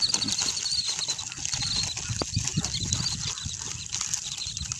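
A plastic courier mailer being torn open and crinkled by hand, with irregular rustles and small clicks. A rapid high chirping sounds in the background for the first two seconds or so.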